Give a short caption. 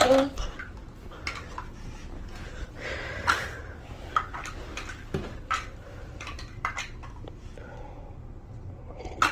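Plastic Mega Bloks building blocks clicking and clattering as a toddler rummages in the bag and handles them: a scatter of light, irregular clicks and small knocks.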